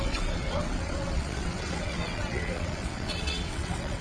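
Crowded KSRTC bus running with a steady low engine rumble, over a hubbub of passengers' voices at the packed door; a brief high-pitched sound cuts through a little past three seconds in.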